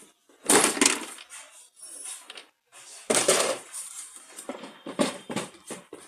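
Handling clunks and rustles as a scooter's seat is unlatched, lifted off and laid down, with the loudest knocks about a second in and again just past three seconds.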